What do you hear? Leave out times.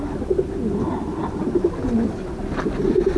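Homing pigeons cooing softly in the loft, low wavering coos.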